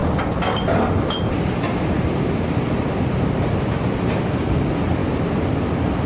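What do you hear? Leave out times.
Kitchen-waste sorting and conveying machinery running: a loud, steady mechanical din.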